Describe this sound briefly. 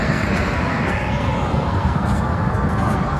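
A vehicle passing by.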